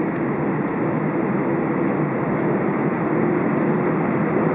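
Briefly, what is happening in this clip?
Cabin noise of an Airbus A320 on the ground: steady jet-engine rumble and hum with the roll of the aircraft moving along the runway, slowly growing louder.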